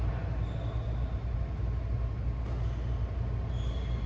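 Steady low rumble of a large indoor badminton hall, with a racket striking a shuttlecock once about two-thirds of the way through and brief high shoe squeaks on the court mat, one near the start and one near the end.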